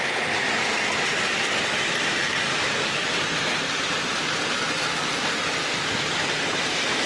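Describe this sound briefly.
Several battery-powered Plarail toy trains running on plastic track: a steady mechanical running noise of small motors and wheels on the track.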